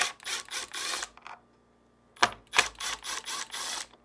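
Cordless Milwaukee M12 Fuel driver with a T15 Torx bit backing out the two screws of a refrigerator's center mullion hinge: two short runs of the motor, about a second and a half each, each starting with a click.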